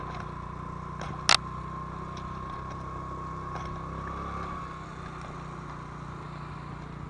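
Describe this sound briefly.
Small motorbike engine running under way.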